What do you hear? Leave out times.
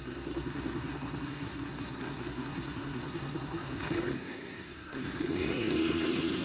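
Toyota Land Cruiser 100's freshly overhauled 1HD-FTE straight-six turbodiesel, in neutral, being revved.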